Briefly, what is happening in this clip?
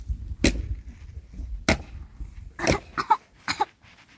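A series of sharp knocks or impacts at irregular intervals.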